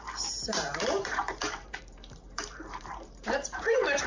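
A spoon stirring a thick, wet ricotta-cheese mixture in a ceramic bowl, with light clicks of the spoon against the bowl; a woman speaks briefly over it about a second in and again near the end.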